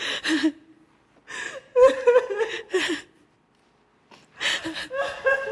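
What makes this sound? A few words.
woman laughing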